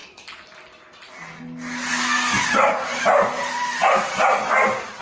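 Yellow Labrador puppy barking repeatedly, about six short barks in the second half, over a steady whirring hum.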